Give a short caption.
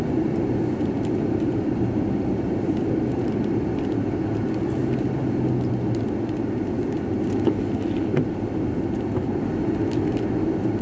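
Steady engine and tyre noise of a car driving along a paved road, heard from inside the cabin.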